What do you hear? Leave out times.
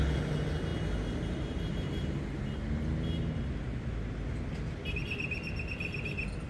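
City road traffic running steadily past, engines and tyres, with car horns tooting several times.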